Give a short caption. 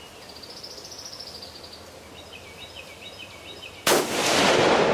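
A single shot from a Swiss K31 straight-pull rifle in 7.5 mm Swiss.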